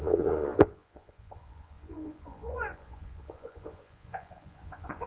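A young child's voice: speech-like sound for about a second that ends in a sharp click, then a few short high squeals rising and falling in pitch, with scattered light clicks.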